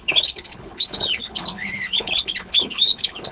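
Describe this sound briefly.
Small aviary finches chirping and calling.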